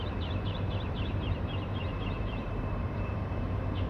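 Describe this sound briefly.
Steady low drone of the WAN HAI 286 container ship's engine as it passes close by.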